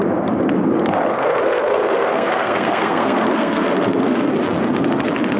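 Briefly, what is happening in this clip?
F-16 fighter jets flying past with afterburner lit.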